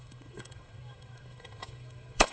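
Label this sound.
pistol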